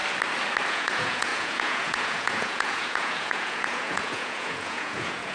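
A man clapping his hands close to a microphone: sharp claps about three a second that stop about four seconds in. Softer applause from the audience sits behind them and fades away.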